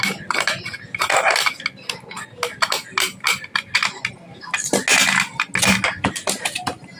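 Metal parts of a scooter's torque drive clinking and clicking irregularly as the sliding sheave and clutch lining set are fitted together by hand, with a few short scraping sounds.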